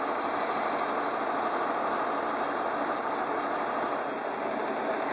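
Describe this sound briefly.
Diesel engine of a First Great Western HST (InterCity 125) power car running steadily, growing gradually louder.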